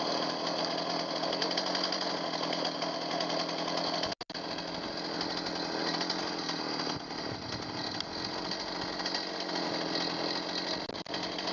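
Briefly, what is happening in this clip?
Stihl 029 chainsaw's two-stroke engine running steadily with its top cover off; it keeps running because the broken-off choke lever leaves no way to switch it off.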